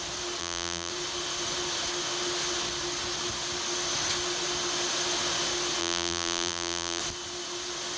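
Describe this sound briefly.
Steady rush of wind and sea with gusty rumble at the bottom, and a constant hum from the ship's machinery running underneath.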